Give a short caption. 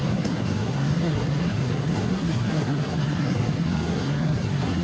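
Steady cabin noise inside a Boeing 767-300 during descent on approach: the turbofan engines and rushing airflow as an even, low rumble.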